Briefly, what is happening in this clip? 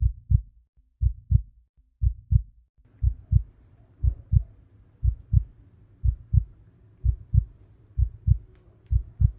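Heartbeat sound track.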